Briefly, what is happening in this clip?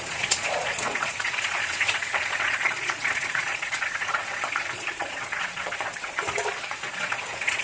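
Chicken wings sizzling and crackling in hot oil in a frying pan as they are lifted out. A few sharp clicks of a metal turner on the pan.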